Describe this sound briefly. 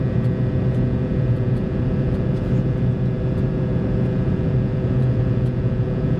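Steady cockpit noise of a Boeing 737-200 climbing out just after liftoff at takeoff thrust: a constant rumble and rush from its Pratt & Whitney JT8D engines and the airflow, with a few steady hum tones running through it.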